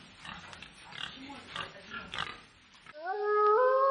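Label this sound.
wild boar, wolf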